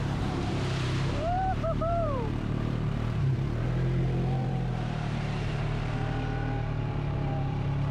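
Vehicle engine running steadily. About a second in comes a short, high, wavering call that rises and falls three times.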